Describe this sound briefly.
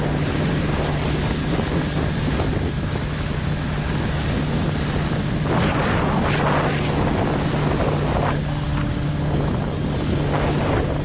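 Small fishing boat's engine running at a steady pitch, half buried under heavy wind buffeting the microphone. Gusts of wind and wash swell up several times over the drone.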